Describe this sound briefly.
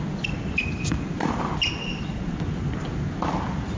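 Tennis rally on a hard court: sharp pops of racket strings striking the ball and of the ball bouncing.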